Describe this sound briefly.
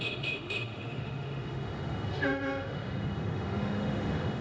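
Busy street traffic: a steady hum of engines with vehicle horns sounding several times.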